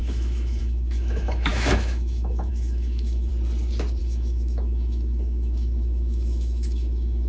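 Cotton swab rubbing grime off a sewing-machine motor's carbon brush: faint rubbing and small handling noises, with a brief louder knock about two seconds in, over a steady low hum.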